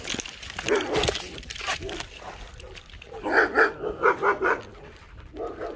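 Dog barking: a quick run of about six barks about halfway through, with a few more near the end.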